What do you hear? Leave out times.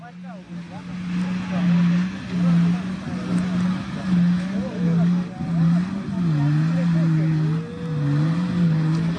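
A modified off-road 4x4's engine revving up and down under heavy load as the truck climbs a steep, rocky dirt slope, its pitch rising and falling with the throttle.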